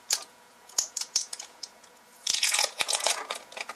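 Hard plastic battery-pack parts being handled and pulled apart by hand. There are a few sharp clicks, then about a second of dense crackling halfway through, then a few more clicks.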